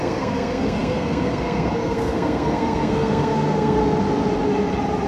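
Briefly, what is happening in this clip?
SBB passenger train running into an underground station and slowing as it arrives.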